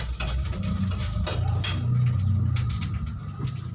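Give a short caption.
Metal utensils clinking several times against steel bowls and a steel kadai, over a light sizzle of cumin seeds and dried red chillies put into hot oil for tempering.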